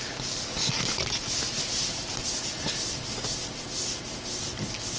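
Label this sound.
cat fur rubbing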